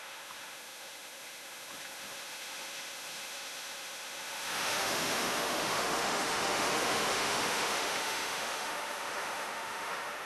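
Sea surf, a steady rushing wash of waves that grows louder about four and a half seconds in and fades out near the end.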